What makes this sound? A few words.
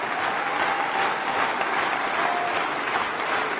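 audience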